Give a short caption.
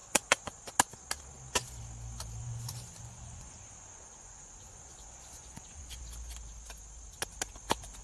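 Large 1095 carbon-steel camp chopper knife chopping into a branch on a stump.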